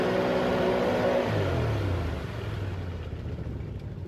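ATV engine held at high revs while its wheels spin in deep mud, then about a second and a half in the revs drop and it runs on at low revs.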